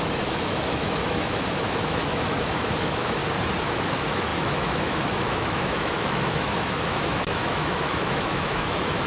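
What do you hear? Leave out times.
Small waterfall cascading over boulders into a river, a steady rush of falling and churning water.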